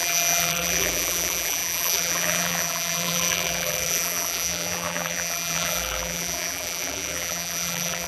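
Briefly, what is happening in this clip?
Gaui Hurricane 550 electric RC helicopter in flight: a steady high whine from its electric motor and drivetrain with the rotor blades' whoosh, swelling in loud sweeps several times as it manoeuvres.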